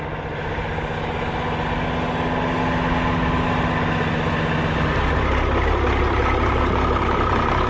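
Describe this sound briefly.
Fiat 1500 tractor's diesel engine working hard pulling a four-furrow plough, growing steadily louder as it comes closer, its note rising and falling a little with the load.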